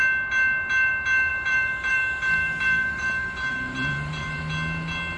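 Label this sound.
crossing bell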